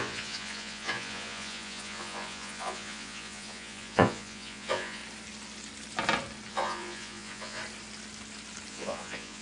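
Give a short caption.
Frying pan of butter and pan juices still sizzling steadily while seared chicken breasts are lifted out, with about ten sharp clinks and knocks of the utensil against the pan and the ceramic plate.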